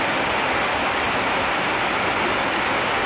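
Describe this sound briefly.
A steady, even hiss with no change in level and nothing standing out over it.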